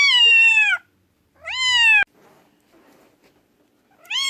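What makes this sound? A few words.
cat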